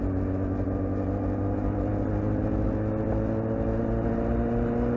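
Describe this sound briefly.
Inline-four sportbike engine running at steady cruise, its pitch creeping slowly upward as the bike gathers speed, over road and wind rumble.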